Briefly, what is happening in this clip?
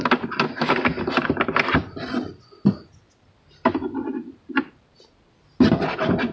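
Handling noise: bursts of rapid clicking and rattling of small hard objects being moved about, in four or five separate spells.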